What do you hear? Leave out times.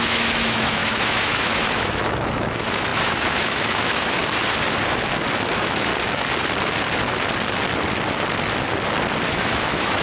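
Electric motor and propeller of a FunCub RC plane heard from an onboard camera.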